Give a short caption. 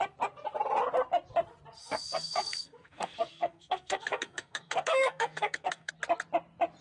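Indian game chickens clucking in quick runs of short clucks.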